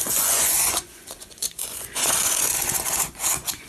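Snap-off utility knife blade drawn through foam core board along a plastic ruler's edge: two cutting strokes, the first about a second long, the second starting about two seconds in and ending in a few short clicks.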